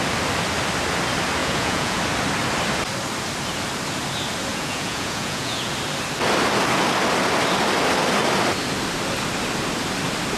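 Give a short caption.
Steady rushing hiss of water in a forest.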